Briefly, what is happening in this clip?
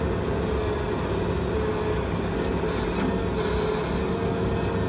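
Heavy excavator's diesel engine running steadily under work.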